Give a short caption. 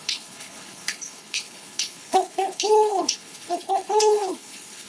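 Female spotted dove cooing.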